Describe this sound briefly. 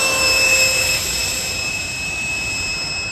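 A 64mm electric ducted fan on a cardboard-and-foam RC jet whining in flight.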